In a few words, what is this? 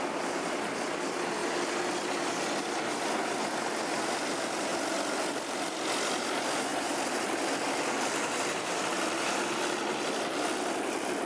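tractor engine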